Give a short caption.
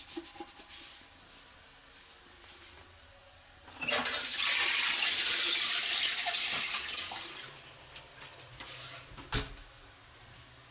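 A toilet flushing.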